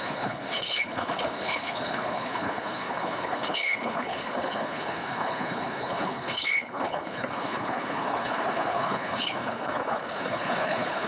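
Siemens Combino low-floor tram rolling slowly past over curved track. Its wheels give a handful of sharp knocks, the loudest about 3.5 and 6.5 seconds in, over a steady rolling noise and a thin high squeal.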